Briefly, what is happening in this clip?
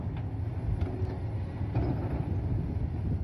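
Heavy diesel excavators and dump trucks running together in a steady low rumble.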